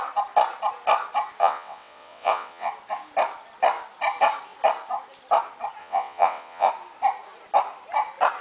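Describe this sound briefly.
Red ruffed lemurs calling in a loud roar-shriek chorus.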